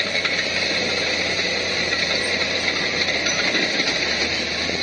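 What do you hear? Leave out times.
Crawler bulldozer working: its diesel engine runs steadily under load amid the metallic rattle of its steel tracks, a loud continuous din.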